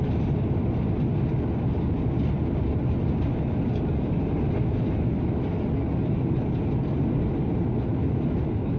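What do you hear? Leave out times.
Cabin noise of an Airbus A340-300 with its four CFM56 engines, touching down and decelerating on the runway with ground spoilers raised: a heavy, steady rumble.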